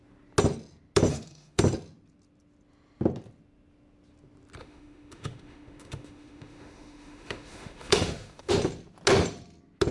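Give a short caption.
Sledge hammer striking a five-prong rivet driver in a belt-fastener applicator tool, driving rivets through the hinged fastener plates and the conveyor belt.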